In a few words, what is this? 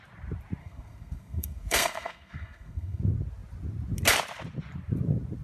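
gunshot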